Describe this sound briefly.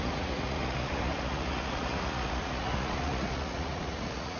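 City street ambience.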